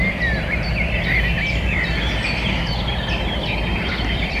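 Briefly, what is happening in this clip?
Dawn chorus: many birds calling together in a dense run of short chirps and whistles, over a low steady hum.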